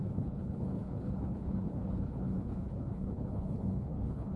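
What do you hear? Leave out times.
A steady low engine drone that holds level throughout.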